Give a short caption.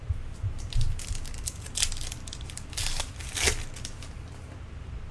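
Trading card pack wrapper torn open and crinkled by hand.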